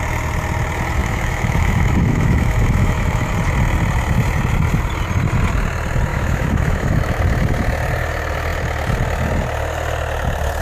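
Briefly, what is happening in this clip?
Mahindra 475 DI tractor's four-cylinder diesel engine running steadily while pulling a five-tine cultivator through the soil.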